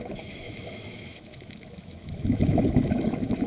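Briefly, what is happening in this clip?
Scuba diver breathing through a regulator underwater.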